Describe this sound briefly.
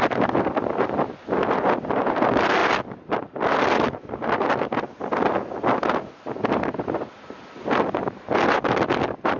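Strong wind buffeting the microphone in irregular gusts, over the rush of a rough sea.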